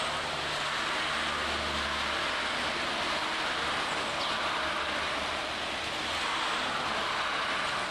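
Cars passing on a rain-wet road: tyres hissing on the wet asphalt over a low engine hum, the sound swelling twice as vehicles go by.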